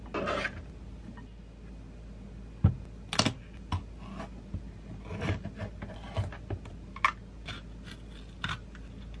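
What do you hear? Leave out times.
A small kitchen knife chopping vegetables on a plastic cutting board: scattered cuts through corn kernels and onion.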